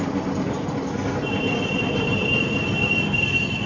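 Steady low rumble of a gas-fired kadhai of milk and its motor-driven stirrer. A high, steady squeal joins about one and a half seconds in.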